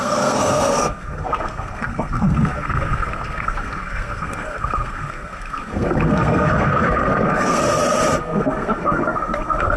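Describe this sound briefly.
Scuba diver breathing through a regulator, heard underwater.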